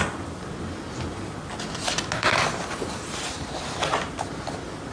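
A picture book's paper page being turned: a brief crisp rustle about halfway through, then a softer brush of paper as the page is pressed flat about four seconds in.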